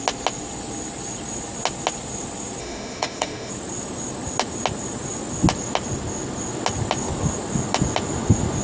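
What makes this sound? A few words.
button clicks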